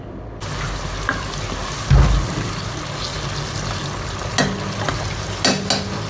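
Sliced tomatoes sautéing in oil in a nonstick pot: a steady sizzle that starts about half a second in. The stirring spoon knocks and scrapes against the pot about half a dozen times.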